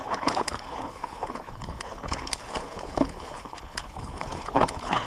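Mountain bike rolling fast down rocky dirt singletrack: tyres crunching over loose stones and the bike clattering and knocking over bumps. A low wind rumble on the microphone strengthens near the end.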